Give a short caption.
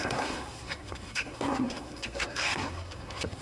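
Tennis rally on a clay court.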